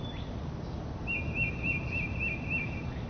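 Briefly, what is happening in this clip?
Songbirds chirping and whistling faintly over a low steady rumble.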